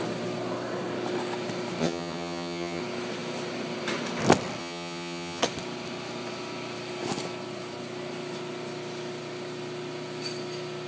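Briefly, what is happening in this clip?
Steady machine hum with several even tones, with scattered knocks and clicks on top.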